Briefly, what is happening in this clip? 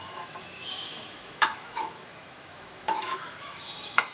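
Garlic cloves sizzling in hot oil in a frying pan as a metal slotted spoon scoops them out, the spoon clinking sharply against the pan several times.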